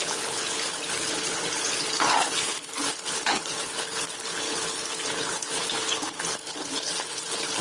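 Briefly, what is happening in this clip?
Peeled potato chunks sizzling steadily as they fry in hot oil in a kadai, with a scattered crackle of spitting oil.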